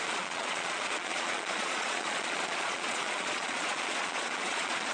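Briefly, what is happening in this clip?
Mountain stream rushing steadily over rocks and small cascades.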